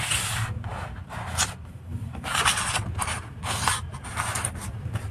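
Thin clear plastic packaging crinkling and rustling as a bag of toy cars is handled and slid across a wooden table, in about five short bursts. A steady low hum sits underneath.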